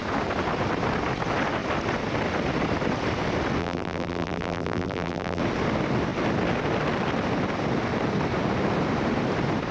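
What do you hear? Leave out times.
Steady road and wind noise of a moving car, heard from inside, with wind rushing over the microphone.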